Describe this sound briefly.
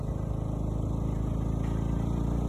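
Motorcycle engine running while riding, with wind noise.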